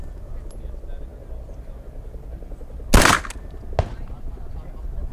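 A WMD Guns 9mm AR-pattern carbine fired once on semi-automatic: a single sharp shot about two and a half seconds in, with a short echo. A much fainter sharp crack follows under a second later.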